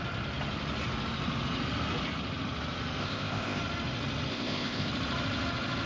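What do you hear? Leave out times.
Open jeep's engine running as the vehicle drives slowly past close by: steady engine noise with no speech over it.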